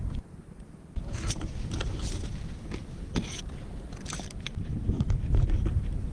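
Outdoor wind rumbling on the microphone, with scattered short scrapes and rustles from wet grass and plants brushing close to it.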